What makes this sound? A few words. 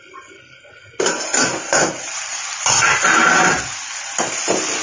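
cooking pan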